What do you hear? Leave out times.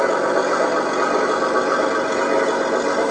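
RC truck sound module playing a simulated truck diesel engine running steadily through the model's small speaker.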